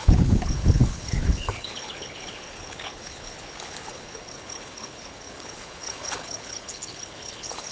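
Outdoor insect chorus: a high, steady cricket-like chirp pulsing about four times a second, with short descending trills near the start and end. About half a second in, a loud low rumble on the microphone lasts about a second.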